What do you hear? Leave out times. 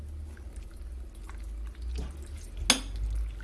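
Ladle scooping broth in a metal pot of nikujaga: liquid splashing and dripping.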